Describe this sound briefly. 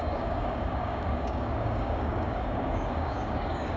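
Train rolling past on the CSX Boston Line: a steady, loud rumble of wheels and cars on the rails, with no change in level.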